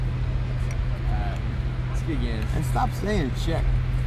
Washington Square, New York - Chess players in Washington Square, New York
Chess players in Washington Square, New York. Joueurs d'échec à Washington Square.